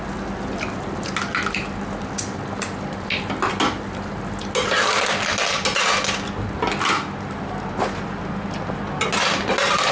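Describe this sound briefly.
Metal spatula scraping and clinking in a metal pan and cockle shells clattering as cooked stir-fried cockles are scooped out onto a plate, in repeated bursts of sharp clicks and clacks.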